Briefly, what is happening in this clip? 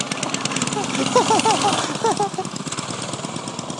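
Small single-cylinder minibike engines running.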